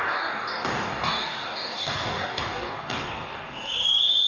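A basketball bouncing several times on a hardwood gym floor, with the knocks echoing in the hall. Near the end comes a loud high-pitched squeal about a second long.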